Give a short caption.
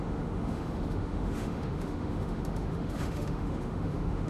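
Steady low rumbling background noise.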